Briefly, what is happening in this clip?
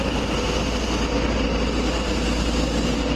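Class 43 HST power car's diesel engine running hard as the train pulls away, with a steady high whine over a low drone.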